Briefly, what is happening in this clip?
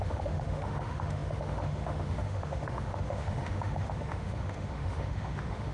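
Water boiling in a stainless steel steamer pot on a portable gas stove, steaming a stuffed pumpkin: many small bubbling pops over a steady low rumble.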